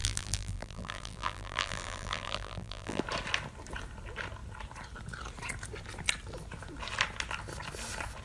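A pug eating from a plastic food bowl: a run of irregular crunching and chewing clicks, with the bowl knocked now and then.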